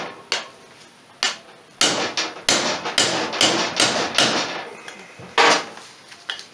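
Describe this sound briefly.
Hammer striking a hand impact driver set in the stator screws of a Polaris 350/400 two-stroke engine case, to break the hard-to-shift screws free.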